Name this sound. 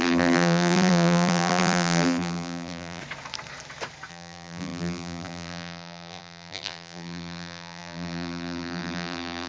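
car engine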